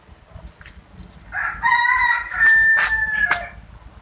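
A rooster crows once, a single call of about two seconds that starts around the middle and ends on a higher held note.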